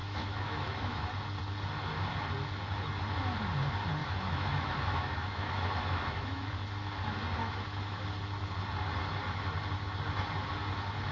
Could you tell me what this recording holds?
tube radio shortwave longwave noise interference hiss faint broadcast 2
Another faint broadcast signal with interference and some hiss, captured on an old tube radio with a long antenna.